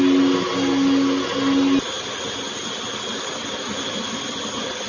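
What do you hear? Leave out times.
CNC milling machine's spindle and end mill cutting a black nylon block, a steady whine over cutting noise.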